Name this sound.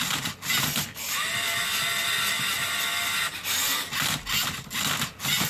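robot motor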